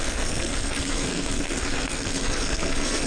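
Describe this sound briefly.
Mountain bike rolling over a dirt singletrack, heard from a handlebar-mounted camera: a steady rumble and rattle of tyres and frame over the ground.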